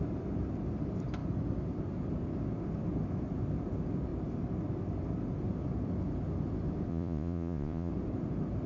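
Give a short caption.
Steady cabin noise inside an Airbus A320-232 on approach, heard from a window seat over the wing: the low, even rumble of its IAE V2500 turbofans mixed with the rush of air over the fuselage.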